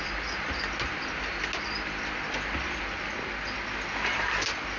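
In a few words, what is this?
rustling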